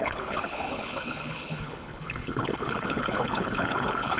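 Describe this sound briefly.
Scuba diver's exhaled breath bubbling out of the regulator, heard underwater.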